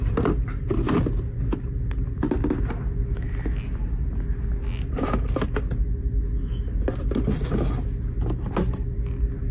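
Round paperboard gift boxes and a packaged greeting card being handled on a store shelf: irregular light taps and knocks as they are picked up, moved and set down, the loudest a quick pair about two seconds in. A steady low hum runs underneath.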